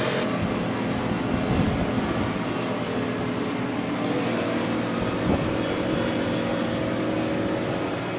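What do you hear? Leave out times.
Engine and machinery noise on an aircraft carrier's flight deck.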